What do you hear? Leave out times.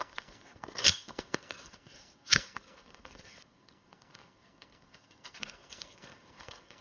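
Hands handling and opening a cardboard retail box: scraping and tearing of the cardboard flap and tab, with several sharp snaps.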